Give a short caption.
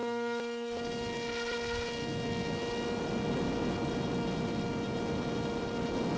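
Radio-controlled model plane's motor and propeller heard from on board, holding a steady high drone at full throttle.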